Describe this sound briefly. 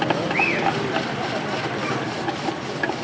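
Hand-cranked spiral potato cutter turning a potato onto a wooden skewer, with scattered small clicks, over steady street traffic noise.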